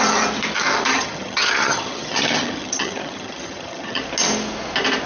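Metal spoon scraping and clinking against a metal kadhai as a thin curry gravy is stirred, in irregular strokes with a sharper knock about four seconds in.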